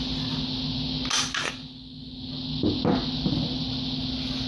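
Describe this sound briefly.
Smith & Wesson M&P45 Shield pistol being handled during unloading and takedown.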